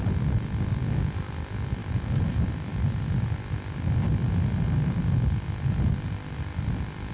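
Wind buffeting the camcorder microphone: a low, uneven rumble.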